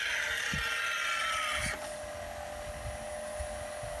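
Hydraulic pump of a radio-controlled CAT 336 excavator whining under load as the machine swings and lowers its boom, cutting off abruptly about two seconds in and dropping to a lower steady hum. A low thud comes under a second in.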